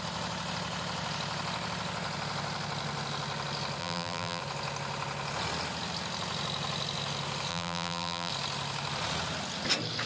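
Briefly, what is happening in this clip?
Sonalika tractor's diesel engine running steadily, driving the hydraulics that tip a loaded trailer of wet mud.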